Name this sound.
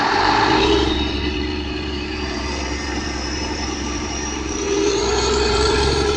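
truck engine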